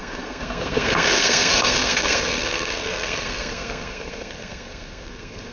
Sound effects > Animals
Bike riding in the forest
bicyc, forest, bike, stereo